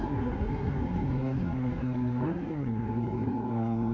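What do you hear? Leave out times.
Yamaha FZ6N inline-four engine heard from the rider's seat while riding, over steady wind rush.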